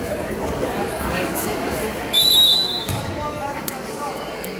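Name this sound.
basketball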